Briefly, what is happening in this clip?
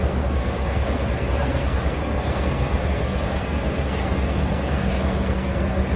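Street traffic noise with a steady low engine hum running throughout.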